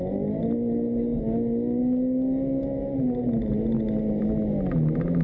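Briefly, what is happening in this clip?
Honda Civic's B16B 1.6-litre four-cylinder VTEC engine heard from inside the cabin, revving up and down repeatedly under hard driving through gear changes.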